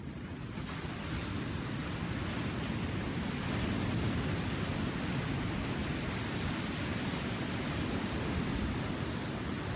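Small sea waves breaking and washing up on a beach: a steady rush of surf that grows a little louder after the first second.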